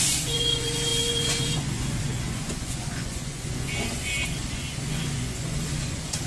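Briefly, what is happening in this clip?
Background road traffic: a steady engine hum with several short vehicle-horn toots spread through it.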